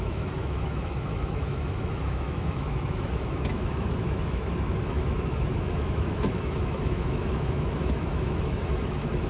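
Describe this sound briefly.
Steady low rumbling background noise inside a Boeing 737 cabin on the ground, with a few faint sharp clicks scattered through it.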